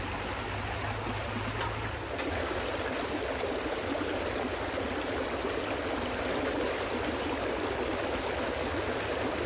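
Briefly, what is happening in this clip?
Shallow creek water running steadily over rocks and through a gold sluice box, with a few light knocks.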